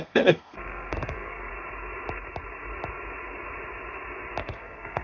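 Single-sideband shortwave receiver hiss from an ICOM IC-705's speaker: steady band noise with a few faint clicks while no station is transmitting. It follows a few brief loud sounds at the very start.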